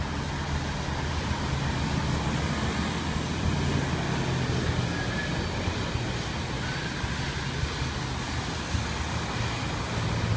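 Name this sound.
steam locomotive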